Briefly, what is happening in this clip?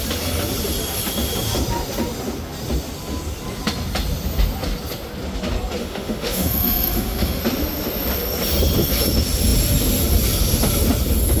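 SE5 passenger train rolling along the track with a steady rumble and clatter of wheels on rail.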